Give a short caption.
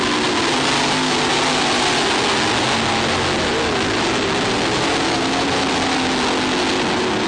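Several limited late model dirt-track race cars with V8 engines lapping the oval. Their engine notes rise and fall together as they accelerate and lift around the track, loud and unbroken throughout.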